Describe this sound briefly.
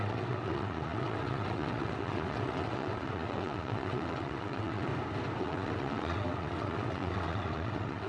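WZT-2 armoured recovery vehicle's V-12 tank diesel running hard as the tracked vehicle maneuvers, with the steel tracks clattering.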